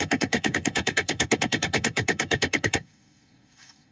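Rapid, even ratchet clicking, about ten clicks a second, from the pawls of a Sturmey-Archer AG 3-speed hub as an internal part is turned by hand on its axle. The clicking stops abruptly about three seconds in, followed by one faint tick near the end.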